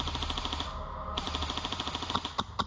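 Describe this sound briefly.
Airsoft gun firing on full auto.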